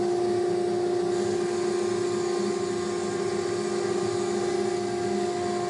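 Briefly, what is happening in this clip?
Homebuilt MechMate CNC router cutting quarter-inch MDF: the spindle runs with a steady whine over the drone of the vacuum hold-down system.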